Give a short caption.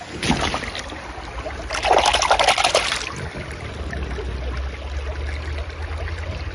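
A hand rinsing in a shallow stream.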